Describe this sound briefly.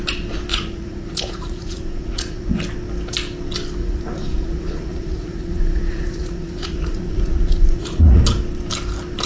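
A man chewing and biting into tandoori chicken and biryani, with many small wet clicks and smacks of the mouth, over a steady low hum.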